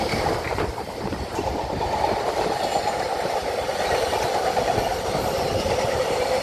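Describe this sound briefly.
JR Freight EF210 electric locomotive and a long rake of Koki container flatcars rolling past, wheels clattering over the rail joints.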